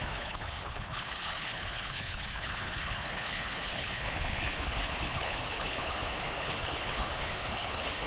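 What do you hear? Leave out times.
Radio-controlled car driving over gravel, picked up by its onboard camera: a dense rattling and crunching of stones under the tyres.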